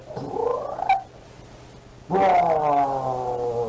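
A man's voice making two drawn-out, wavering non-word vocal sounds: a short one rising in pitch about half a second in, then a longer, louder one from the middle that slowly falls in pitch. A steady low hum from a poor-quality recording runs underneath.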